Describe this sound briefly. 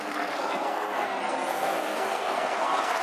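A field of late model stock car V8 engines racing on an oval track, loud throughout. The engine notes swell and sweep up and down in pitch over and over as the pack comes around and passes.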